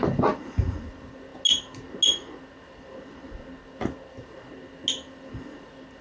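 Short, high-pitched beeps from a portable battery spot welder as its handheld copper electrode pens are worked on lithium-ion cells: two close together about one and a half seconds in and one more about four and a half seconds in, with a few soft clicks and handling clatter at the start.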